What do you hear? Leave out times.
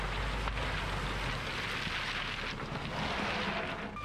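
Dump truck engine running while its raised bed spills crushed stone, the gravel rushing and rattling out onto the ground. The sound is loud and continuous, with a few abrupt changes in level and a faint high beep that comes and goes.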